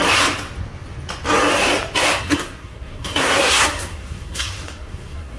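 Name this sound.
pouring oil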